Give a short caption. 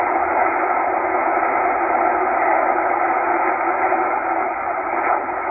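Tecsun H-501X shortwave receiver in upper sideband mode giving a steady hiss of band noise and static while it is tuned up through the 8 MHz maritime band, with no signal clearly copied.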